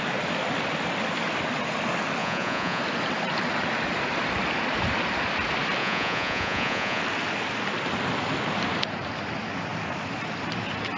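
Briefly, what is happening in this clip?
Mountain stream running over rocks and small cascades, a steady rush of water.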